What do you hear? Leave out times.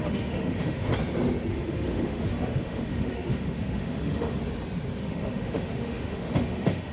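Passenger train running on jointed track, heard from an open coach window: a steady rumble with occasional clacks from the rail joints.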